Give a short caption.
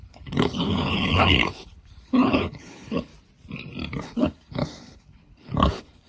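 Pigs grunting close up, a run of many short grunts.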